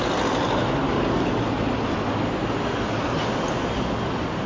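Street traffic: cars driving past on the road, a steady wash of engine and tyre noise that is loudest in the first second and then eases a little.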